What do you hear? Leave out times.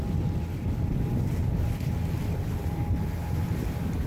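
A boat's engine runs steadily, a constant low hum with a thin steady whine above it. Wind buffets the microphone over it.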